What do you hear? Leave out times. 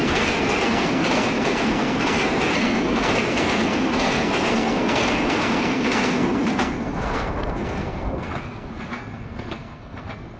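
American-built diesel locomotive hauling an express passenger train past at speed. A low engine hum is heard as it approaches.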